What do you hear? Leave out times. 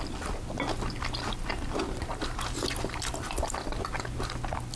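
Close-up eating sounds: a person chewing and biting food, with many small wet clicks and a few louder knocks.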